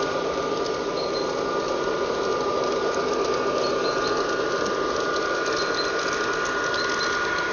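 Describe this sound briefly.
LGB G-scale model class 220 diesel locomotive running with a short train on garden railway track.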